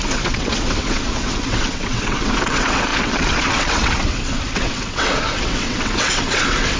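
Riding noise of an enduro mountain bike descending a dirt forest singletrack: tyres rolling over dirt and roots, with the bike rattling and knocking over the bumps.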